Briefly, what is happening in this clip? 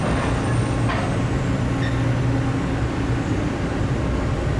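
Heavy engine running steadily at a low idle.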